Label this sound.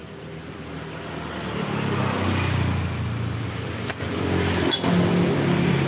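engine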